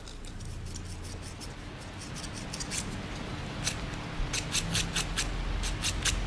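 Toenails being trimmed: a run of small, sharp, irregularly spaced snips over a low steady hum.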